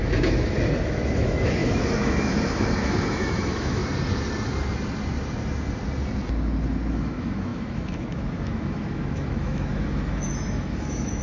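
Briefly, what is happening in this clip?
Diesel single-decker buses running at a bus station.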